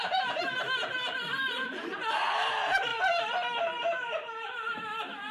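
Audience laughing at a comedy punchline, with a noisier swell of laughter about two seconds in, tailing off near the end.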